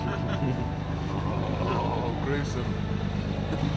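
Dive boat's engine running steadily with a low rumble, with faint voices over it.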